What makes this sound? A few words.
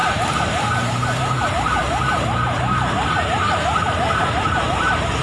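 siren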